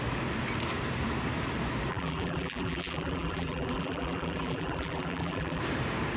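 Steady low rumble of a large hall's background noise, with a few sharp taps, the loudest pair about two and a half seconds in.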